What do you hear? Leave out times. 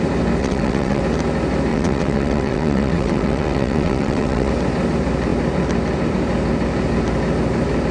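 Heavy diesel semi-truck engine idling steadily, a constant low hum that does not change.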